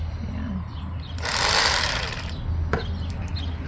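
Electric fillet knife running with a steady low hum as its reciprocating blades cut a white bass fillet. A brief rushing noise comes about one and a half seconds in, and a sharp click near the end.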